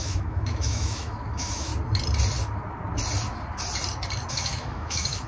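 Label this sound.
spray can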